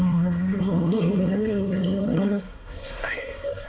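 Ginger cat growling low and steady around a feather toy held in its mouth, a possessive growl guarding the toy from its owner; the growl wavers slightly and breaks off about two and a half seconds in.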